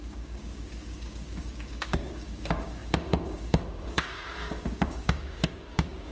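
A large kitchen knife chopping through a raw lobster's shell onto a cutting board. Sharp knocks start about one and a half seconds in and repeat roughly three times a second.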